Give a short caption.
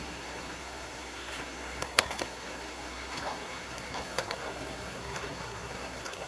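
Shallow water sloshing and trickling as a person wades and gropes in it by hand.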